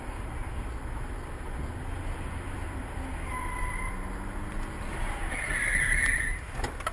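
Steady low road and engine rumble inside a moving car, picked up by a dashcam microphone as the car slows in traffic, with a brief hiss about five and a half seconds in and two sharp clicks just after.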